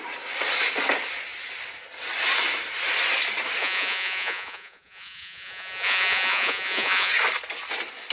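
A cornered cat hissing over and over, each hiss about a second long with short breaks between.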